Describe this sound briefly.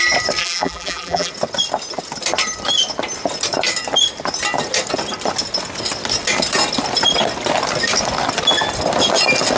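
Hoofbeats of a team of two Percheron draft horses pulling along a paved road, a quick, steady clip-clop.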